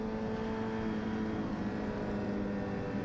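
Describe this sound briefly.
Motorcycle engine running at highway speed, heard from the rider's seat over wind and road noise. Its pitch climbs slowly as it pulls.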